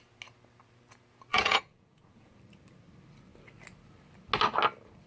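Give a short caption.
Hands handling a small metal tin of putty and the putty itself.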